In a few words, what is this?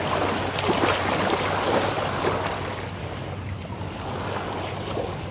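waves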